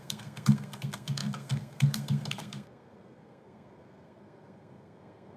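Typing on a computer keyboard: a quick, uneven run of key clicks for about three seconds.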